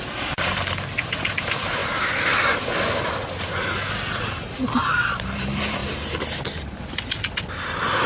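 Rustling of tall grass and dry leaves as a person pushes and crawls through undergrowth, with several short runs of sharp clicks.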